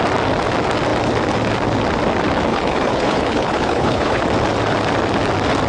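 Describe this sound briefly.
Steady wind rush over the camera microphone on a motorcycle at road speed. The Suzuki SV650's V-twin engine runs as a faint low note underneath.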